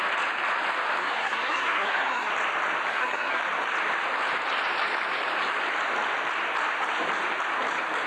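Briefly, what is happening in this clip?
Audience applauding steadily, a long unbroken round of clapping.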